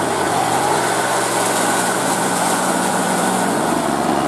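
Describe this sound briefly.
Kubota L3408 tractor's diesel engine running steadily while it drives a rotary tiller through a flooded paddy field. Its pitch sags and recovers several times as the load changes.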